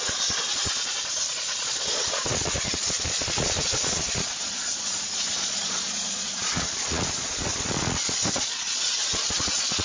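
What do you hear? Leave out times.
Mobile steam car washer blowing high-pressure steam.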